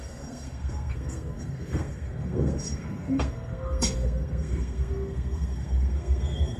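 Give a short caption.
Passenger lift.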